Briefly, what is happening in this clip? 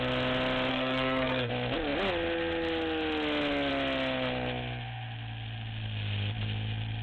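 Aprilia SXV supermoto's V-twin engine at racing revs, heard from the bike: the note climbs and drops with each gear change, holds steady through a long stretch.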